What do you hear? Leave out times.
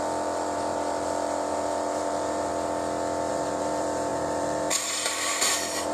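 A steady mechanical hum holding several fixed pitches, with three short bursts of hiss.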